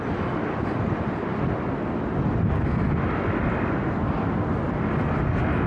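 Steady rumble of city traffic, an even wash of sound with no single event standing out.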